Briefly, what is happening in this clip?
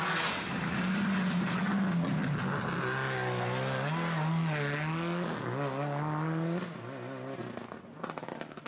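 Rally cars at full throttle on a tarmac stage, their engines revving hard.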